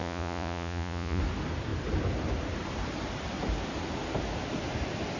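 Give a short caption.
Steady rushing rumble of a moving train ride over river rapids: rolling wheels, rushing water and wind buffeting the phone's microphone blend into one even noise, with irregular low thumps.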